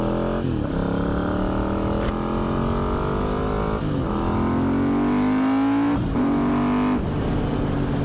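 Ducati motorcycle engine accelerating hard through the gears. The pitch climbs and breaks off at each upshift, a few times, then holds steady toward the end.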